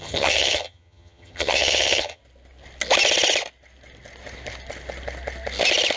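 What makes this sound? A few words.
airsoft gun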